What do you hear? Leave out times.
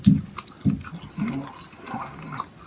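A man chewing a bite of pizza close to the microphone: faint, irregular chewing with small wet clicks of the mouth.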